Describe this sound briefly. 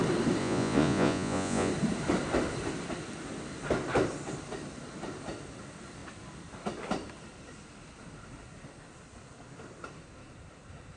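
Kintetsu electric trains at a platform.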